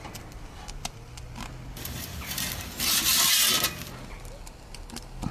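Perforated metal pizza peel scraping over the stone floor of an Ooni Koda 16 gas pizza oven while the pizza is turned, with one harsh rasping scrape about two and a half seconds in. Small metallic clicks and taps come before and after it.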